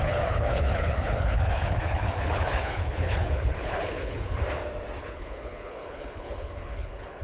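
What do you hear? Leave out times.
Embraer E195-E2's Pratt & Whitney PW1900G geared turbofans on landing approach.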